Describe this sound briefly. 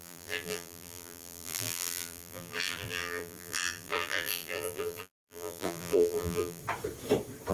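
Small hard items on a wooden dresser clinking and knocking as it is wiped down with a cloth: irregular taps and clatters, some louder than others.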